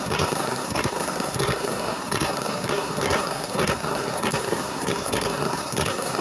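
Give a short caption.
Microcosm miniature hit-and-miss engine running under the load of a belt-driven generator.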